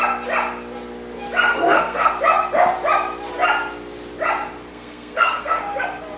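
A dog barking in quick runs of short, high barks, several runs of three or four, over a steady low hum.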